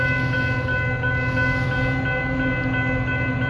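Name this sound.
crossing bell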